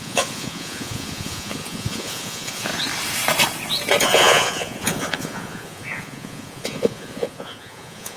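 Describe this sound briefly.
Spoon scraping and clinking against a steel kadhai while stirring a thickening mixture, in two bursts of clatter.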